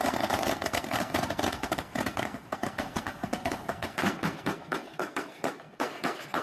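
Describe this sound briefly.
Fireworks firing at close range.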